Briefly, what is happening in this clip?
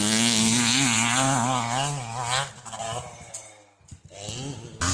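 Yamaha YZ250 single-cylinder two-stroke motocross bike on the track, its engine revving up and falling back again and again with throttle and gear changes. It is loud in three spells.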